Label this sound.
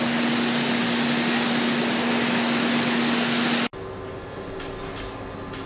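machine hiss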